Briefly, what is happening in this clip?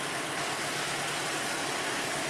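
Container freight wagons rolling past at close range: a loud, steady rumble of steel wheels on the rails that goes on unbroken.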